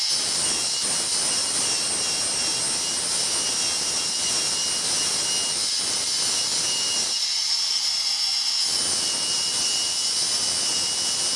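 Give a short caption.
Ryobi angle grinder running steadily with its disc ground across the flat face of a finned aluminium heat sink, a high motor whine over the rasp of the disc on metal. The grinding noise thins briefly a few times as the contact eases, while the motor keeps running.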